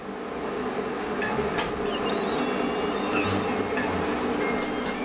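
A kettle being put on to boil: a steady rushing noise with a low hum that builds over the first second and then holds, with a few faint clicks.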